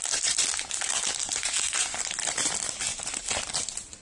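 Foil wrapper of a trading-card pack crinkling and tearing as it is pulled open by hand, a dense crackle that thins out over the last second or so.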